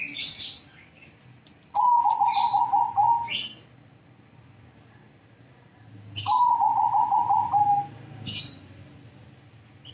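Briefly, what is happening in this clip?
Zebra dove (Bangkok-bred perkutut) cooing.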